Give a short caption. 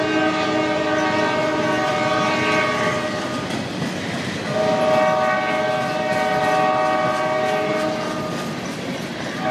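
CSX freight locomotives' air horn sounding a chord in a series of long blasts.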